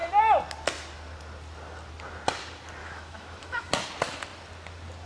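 Paintball markers firing single shots: about five sharp pops, spaced irregularly from a quarter second to a second and a half apart. A short shout comes just before the first shot.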